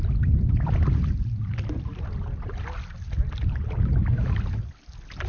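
Wind buffeting the microphone as a low, uneven rumble, with short splashes and knocks now and then from paddling the canoe. The rumble drops away briefly near the end.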